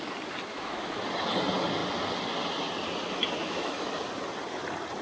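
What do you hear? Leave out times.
Motorboat under way: a steady engine drone mixed with water rushing along the hull.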